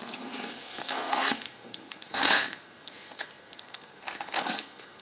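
Packing tape on a cardboard box being slit open with a small blade: three swishing, tearing strokes along the seam, the loudest about halfway through, with light clicks and scrapes of cardboard between them.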